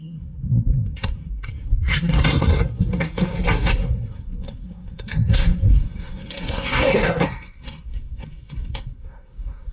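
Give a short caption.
Cast-iron frying pans and stove rings clanking against the iron top of a wood-fired brick stove, with clinks of glass and dishes.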